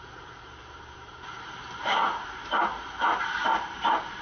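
LMS 8F steam locomotive sound from a Doehler & Haass DCC decoder in a model locomotive, starting away: a faint hiss, then exhaust chuffs from about two seconds in that quicken as the engine gathers speed.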